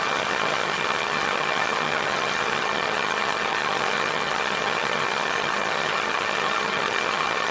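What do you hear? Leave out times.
Heating boiler burner running steadily: a constant rushing roar, with a thin steady high tone running through it.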